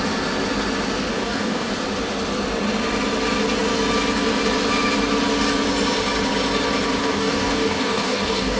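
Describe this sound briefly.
Bandsaw cutting steadily through a block of red ironbark.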